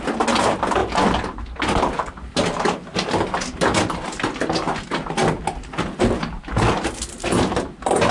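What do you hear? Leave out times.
Footsteps on a rough, gritty path: a continuous run of short scuffing steps and knocks, irregular in strength.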